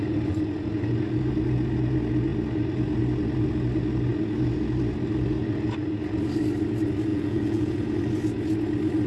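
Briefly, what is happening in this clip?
Wood lathe motor running steadily as a mahogany spindle is sanded by hand, with a light scraping hiss of sandpaper over the hum.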